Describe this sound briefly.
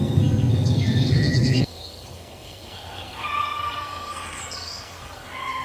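Small woodland birds singing.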